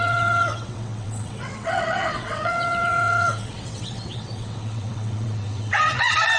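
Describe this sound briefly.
Roosters crowing, about eight crows in all, each ending in a long held note.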